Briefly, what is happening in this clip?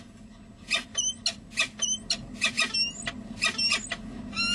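Peregrine falcons calling.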